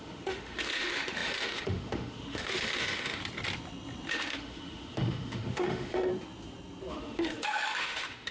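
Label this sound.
ice cubes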